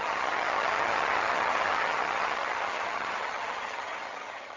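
Applause from a crowd, starting abruptly, swelling, then tapering off near the end.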